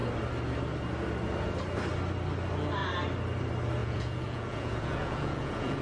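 Steady low drone of the Canal Street–Algiers ferry's roughly 900-horsepower engines, heard inside the enclosed passenger cabin. Faint voices come through about two and a half seconds in and again near the end.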